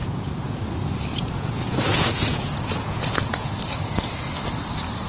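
A steady, high-pitched insect chorus with a fast even pulse. About two seconds in there is a brief rustle, followed by a few light clicks.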